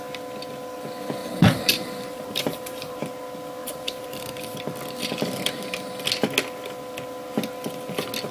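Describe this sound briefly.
Scattered plastic clicks and knocks from a large Dark of the Moon Ultimate Optimus Prime action figure as its parts are moved by hand.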